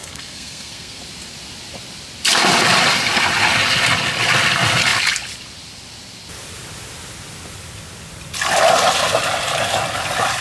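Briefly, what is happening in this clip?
Water poured from a clay pot splashing into a concrete pool. It comes in four separate pours.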